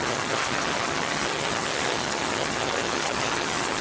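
Steady rain, with water streaming off a gutter where two gutter sections join: the joint is leaking and letting water spill over instead of down the downspout.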